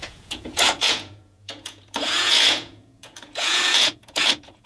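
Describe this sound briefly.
Power drill/driver with a hex bit running in several short bursts.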